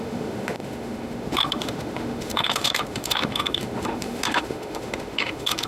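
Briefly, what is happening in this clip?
Irregular light metallic clicks and ticks as an oil seal is pressed into the cast-iron bevel gearbox housing with a seal driver.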